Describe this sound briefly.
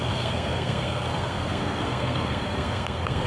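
Steady engine and road rumble heard from inside a moving vehicle.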